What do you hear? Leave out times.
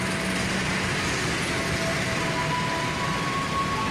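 Passenger train coaches rolling past the platform: a steady rumble of steel wheels on the rails.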